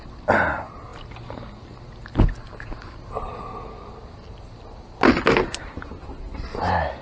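Handling noises from unhooking a caught bass: a dull knock about two seconds in, some rustling, then a quick cluster of three or four sharp clacks about five seconds in, the loudest sound.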